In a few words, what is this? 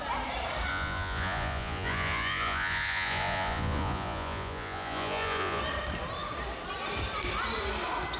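children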